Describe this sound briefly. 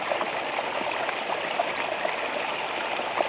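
Small woodland stream falling in thin cascades over rocks, with a steady splashing and trickling rush that never lets up.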